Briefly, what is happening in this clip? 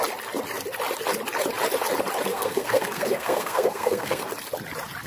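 Water splashing and sloshing in a plastic tub as a hand swishes and rubs a muddy toy snake clean under the surface.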